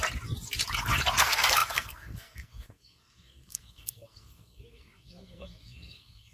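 A fish splashing in a shallow steel basin of water for about two seconds as it is let go into it.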